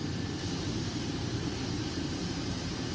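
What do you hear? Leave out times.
Steady din of flux-cored arc welding.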